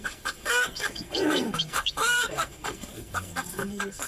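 Desi (native) chickens clucking in short separate calls, the loudest about a second in and again about two seconds in.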